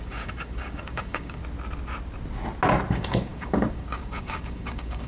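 White acrylic paint marker scratching and dabbing faintly on a paper journal page, with a few louder taps about three seconds in.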